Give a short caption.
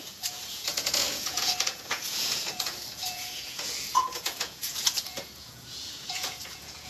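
Cows and calves feeding on hay in a cattle shed.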